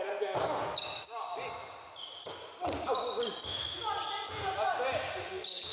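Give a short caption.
Basketball bouncing repeatedly on a hard court during a half-court game, with players' voices calling out over the play.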